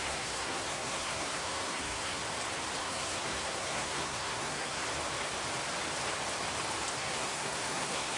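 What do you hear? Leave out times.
A steady, even hiss like falling rain that holds level without a break.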